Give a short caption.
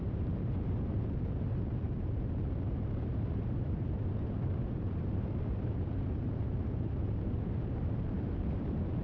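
Light high-wing aircraft in flight: a steady engine drone buried in heavy wind rush over a wing-mounted camera, a deep, unbroken roar.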